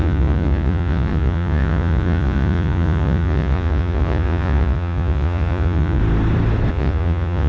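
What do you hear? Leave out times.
A motor running at a steady speed, a low drone, with wind noise over it.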